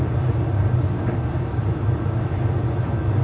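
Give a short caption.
Arçelik 3886KT heat-pump tumble dryer with inverter motor running mid-cycle: a steady low hum as the drum turns, with laundry tumbling and a few faint knocks.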